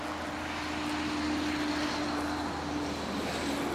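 Distant engine noise with a steady hum and a faint high whine, swelling a little around the middle and then easing.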